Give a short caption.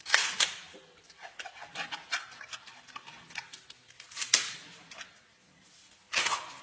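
Giant panda chewing a fresh bamboo shoot: irregular crisp crunches and snaps in quick runs, bite after bite, with short pauses between mouthfuls.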